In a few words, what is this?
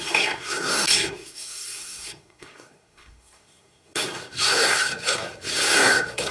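spokeshave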